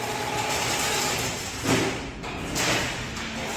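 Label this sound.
fence machine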